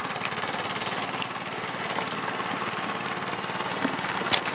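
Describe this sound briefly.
Small boat engine running steadily across the water with a fast, even low pulse.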